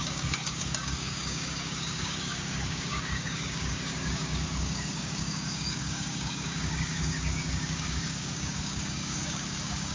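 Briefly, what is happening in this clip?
Steady low hum of an idling engine, with faint outdoor background noise.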